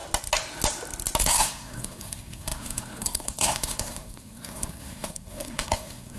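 Scattered sharp clicks and light metal clatter of engine parts being handled, with a quick run of scraping clicks about one and a half seconds in.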